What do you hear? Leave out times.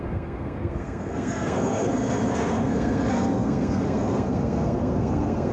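Jet engines of a Boeing 787-10 airliner at takeoff thrust through the takeoff roll and liftoff.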